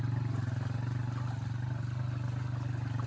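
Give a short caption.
Small motorcycle engine running steadily at low speed over a rutted, muddy dirt track.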